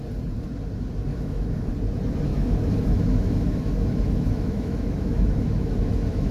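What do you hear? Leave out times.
Steady low rumble of a car driving on a wet highway, heard from inside the cabin: tyre and road noise with the engine beneath.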